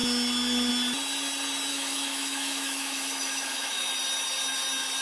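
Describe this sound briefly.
Rotary tool spinning a felt bob charged with polishing compound inside a gun barrel's chamber, polishing it.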